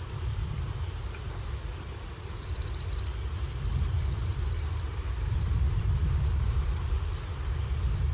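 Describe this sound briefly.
Night chorus of crickets.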